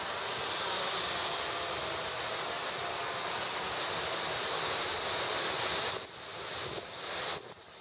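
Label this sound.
wind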